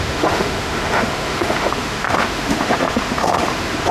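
Footsteps on a gravel path at a walking pace: short crunches about every half second, the loudest about three and a half seconds in.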